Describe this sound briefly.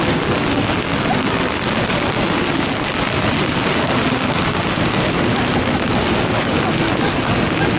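Steady rain falling, heard as an even hiss dotted with many small drop ticks.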